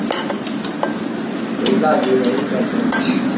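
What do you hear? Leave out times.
Metal hand tools clinking against the parts of a stripped-down engine: four sharp metallic clinks, irregularly spaced.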